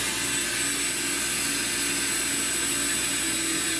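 Walter Helitronic Mini Power CNC tool and cutter grinder's spindle running steadily at 8,000 rpm, a constant high whine over a steady hiss of the machine's air.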